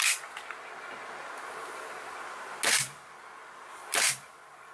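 Tokyo Marui Colt MK IV Series 70 gas blowback airsoft pistol firing single shots: a sharp crack of gas and the slide cycling, near the start, then two more about a second apart in the second half, and a fourth just at the end.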